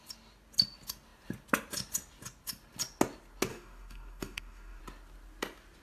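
Plastic Elmer's glitter glue squeeze bottle being squeezed and wrung out to empty it, giving irregular sharp clicks and snaps, about two or three a second.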